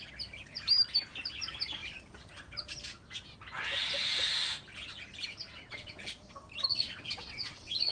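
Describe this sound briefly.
A flock of small aviary birds chirping and twittering, with many short high notes overlapping.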